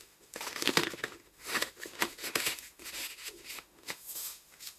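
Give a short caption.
Paper rustling and crinkling as the layered paper pages, tags and pockets of a handmade junk journal are handled and shifted, in irregular soft bursts.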